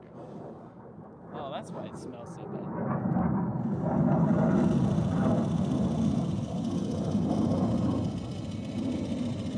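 Swardman Electra electric reel mower running, its powered reel cutting grass, growing louder from about two and a half seconds in as it comes closer.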